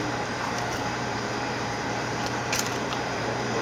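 Steady mechanical hum of a running appliance filling a small tiled room, with a brief sharp click a little over halfway through.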